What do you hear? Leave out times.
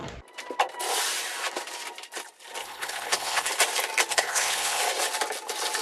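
Protective plastic film being peeled off a laser cutter's acrylic lid.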